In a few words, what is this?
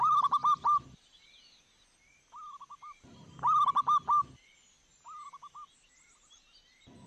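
zebra dove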